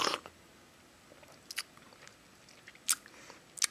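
A person sipping a drink from a stemmed glass, the sip heard in the first half-second, followed by quiet with a few faint clicks of swallowing and mouth sounds.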